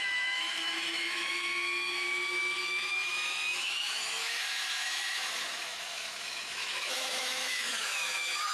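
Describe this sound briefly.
Corded electric drill boring deep into thick stacked wooden boards, its whine sagging in pitch and picking back up as the bit works through the wood.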